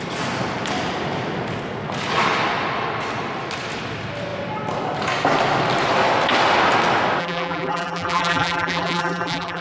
stereo recording using an H4 zoom recorder, made inside a hockey rink, during the warm-up period.
Vila Nova de Gaia, Porto, Portugal, 20 February 2022